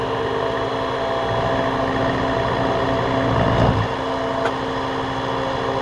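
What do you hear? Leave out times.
Sieg X2 mini mill's spindle running with a fly cutter taking a pass across a thin, tall metal workpiece.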